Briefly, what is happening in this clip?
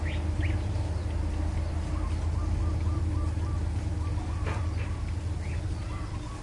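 Birds chirping: scattered short calls and a couple of quick runs of repeated notes, over a low steady hum that slowly fades.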